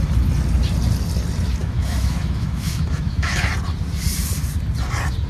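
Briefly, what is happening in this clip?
A spoon stirring and scraping thick rice-flour batter in an enamel bowl, in short irregular strokes, over a steady low rumble.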